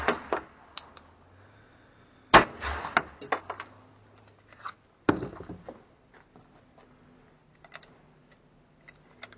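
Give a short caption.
.45 ACP Glock pistol fired with 230-grain full-metal-jacket rounds.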